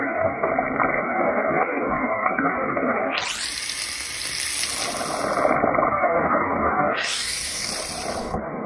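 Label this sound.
frying food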